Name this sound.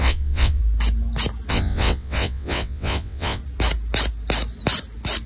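nail file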